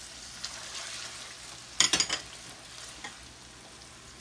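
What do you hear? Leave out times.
Chicken livers and freshly added sauce sizzling in a frying pan over high heat, stirred with a silicone spatula, with scattered knocks and scrapes of the spatula against the pan.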